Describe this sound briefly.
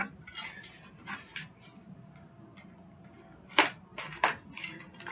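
Packaging and a hard plastic graded-comic slab being handled: a run of short rustles and light knocks, a quiet pause.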